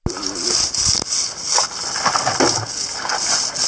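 Irregular scraping and crinkling strokes as epoxy is worked by hand onto a fiberglassed boat keel, over a steady high hiss.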